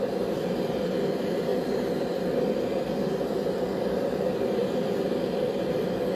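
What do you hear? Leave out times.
Forge burner running with a steady, even rush of flame and air, heating blades for annealing.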